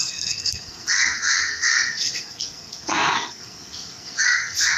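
Crow cawing in a series of short calls: three quick caws about a second in, another about three seconds in, and two more near the end.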